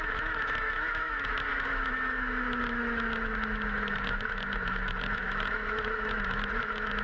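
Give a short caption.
Dirt-track race car engine heard from inside the cockpit, running at moderate, changing speed.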